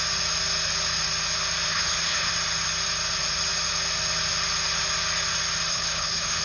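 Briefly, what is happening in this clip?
Tormach 440 CNC mill running as it machines an aluminium plate: a steady whine from the spindle and drives over a constant hiss.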